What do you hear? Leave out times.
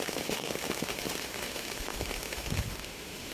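Rain falling on a hard surface.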